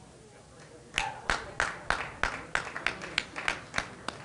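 Steady rhythmic handclaps, about three a second, starting about a second in.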